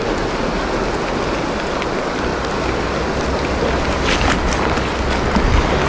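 River water running steadily, with wind rumbling on the microphone from about two and a half seconds in and a few short clicks.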